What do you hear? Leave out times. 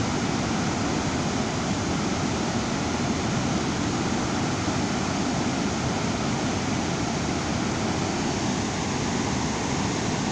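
Muddy monsoon floodwater spilling through the open spillway gates of a hydroelectric dam and churning in the river below: a loud, steady rush of water that never lets up.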